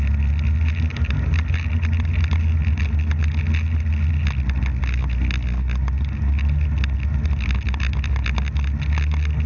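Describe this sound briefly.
Polaris snowmobile running at a steady pace, heard up close from the hood with a deep, even rumble and no marked revving.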